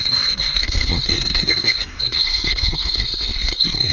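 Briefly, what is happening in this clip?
Automatic KN95 mask-making machine running: a steady high-pitched whine over continuous mechanical clatter and low rumble.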